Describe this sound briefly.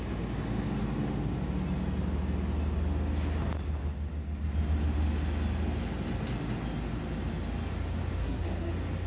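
Heavy-duty rotator tow truck's diesel engine running steadily while its boom lifts a load.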